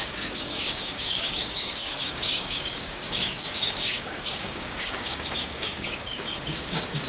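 Roosting colony of greater mouse-eared bats chattering: a dense, irregular stream of high-pitched squeaks from many bats at once.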